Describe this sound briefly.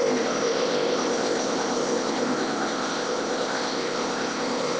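Hoover PowerScrub XL Pet carpet cleaner running steadily as it is pushed across carpet. Its motor gives a constant whine over an even hiss.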